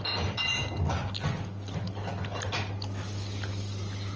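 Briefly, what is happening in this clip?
Someone biting into and chewing crisp french fries, in a few irregular crunches.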